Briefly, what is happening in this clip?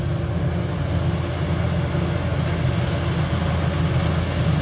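Kubota DC105X combine harvester running as it cuts rice, its engine and threshing machinery making a steady low drone. The drone grows steadily louder as the machine comes up close.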